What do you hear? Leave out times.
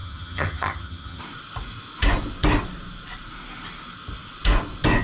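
Chef's knife knocking on a wooden cutting board as garlic cloves are cut: sharp knocks, mostly in quick pairs, four pairs in all.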